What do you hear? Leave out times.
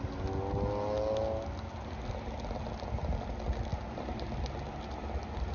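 Highway traffic passing below, a steady low rumble of tyres and engines.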